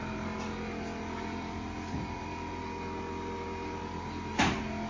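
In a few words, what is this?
machine hum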